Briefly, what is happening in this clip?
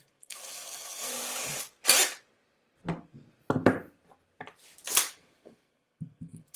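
Handheld power drill boring a larger hole through an acrylic stopper.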